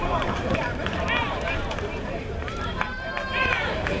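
Several spectators' voices talking and calling out over one another, with no one voice clear, and a briefly held higher call about three seconds in.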